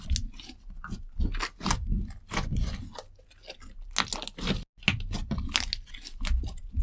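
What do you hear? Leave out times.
Clear slime with eyeshadow mixed in being squeezed, kneaded and stretched by hand: wet squelching with a dense, irregular run of sharp clicks and pops.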